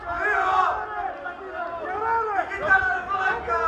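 A group of men's voices shouting loudly, several at once and overlapping, with long held calls.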